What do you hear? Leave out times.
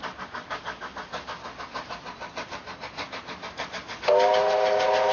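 Steam locomotive 3801, a C38 class Pacific, working toward the listener, its exhaust beating fast and evenly and growing steadily louder.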